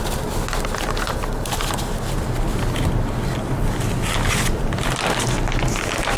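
Clear plastic zip-top bag crinkling as it is handled, faint at first and louder over the last two seconds or so.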